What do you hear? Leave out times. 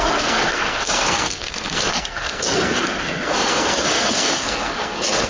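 Small sea waves washing and splashing on a beach.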